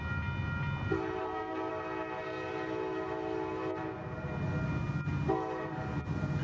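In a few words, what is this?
freight train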